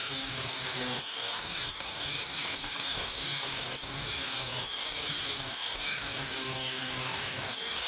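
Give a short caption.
Angle grinder with an abrasive disc grinding the edge of a leaf-spring steel cleaver blank: a steady loud whine and hiss of disc on steel, wavering in pitch as the load on the disc changes.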